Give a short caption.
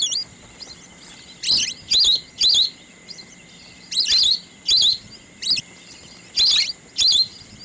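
Lesser whistling ducks giving loud, shrill whistled calls.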